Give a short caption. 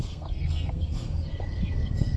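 Eight-week-old aseel chicks peeping quickly and without a break as they forage with their hen, over a steady low rumble.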